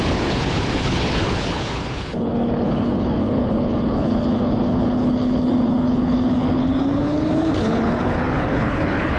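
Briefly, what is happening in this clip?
Heavy wind roar on the microphone at high speed, cut abruptly to a car engine pulling hard under full acceleration: its note rises, drops back at an upshift and climbs again slowly. The wind roar cuts back in.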